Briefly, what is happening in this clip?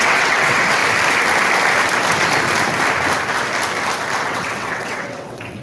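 Audience applauding.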